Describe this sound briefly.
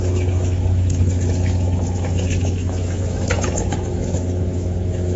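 Wet eggs and fluid from a rainbow trout dripping and slopping into a plastic tub, with a few faint soft ticks, over a steady low hum.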